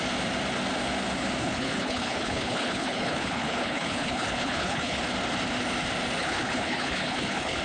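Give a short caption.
Jet airliner engines running at idle on the apron: a steady, loud rush with a steady whine.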